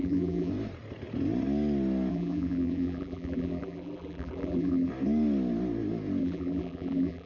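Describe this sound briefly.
Two-stroke engine of a Beta X Trainer 300 dirt bike being ridden on a trail, its note rising and falling in quick swells as the throttle is worked, with a few brief dips where it drops off.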